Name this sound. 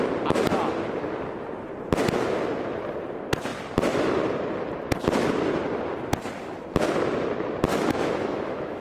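firework battery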